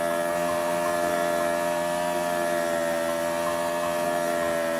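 Naked sport motorcycle's engine held at steady high revs during a rear-tyre burnout.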